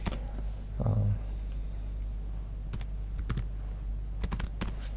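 Computer keyboard keystrokes: scattered single taps, then a quick run of several about four and a half seconds in, over a steady low hum.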